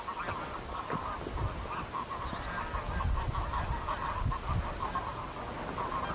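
A large flock of geese calling continuously, a dense chorus of overlapping honks, with scattered low thumps underneath.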